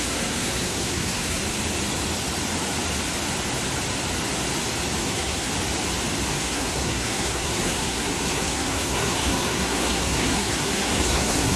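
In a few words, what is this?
waterfall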